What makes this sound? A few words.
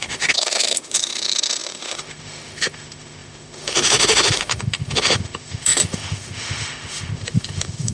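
hand saw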